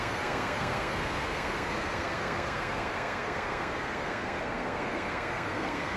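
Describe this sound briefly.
Loud, steady rushing noise with no clear tone: wind and airframe noise picked up by a Mobius Mini camera riding on a Mini Talon RC plane in flight.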